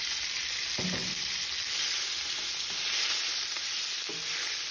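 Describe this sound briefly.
Strips of pork seared in a very hot pan with olive oil: a steady, loud sizzle, with now and then the scrape and knock of a wooden spatula as the meat is stirred.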